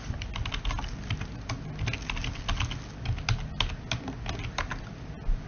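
Computer keyboard being typed on: quick runs of key clicks as a username and password are entered, thinning to a few single key presses in the last couple of seconds.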